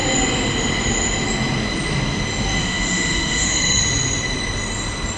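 Stockholm metro train pulling out along the platform: a steady rumble of wheels on rails with several steady high-pitched tones ringing over it.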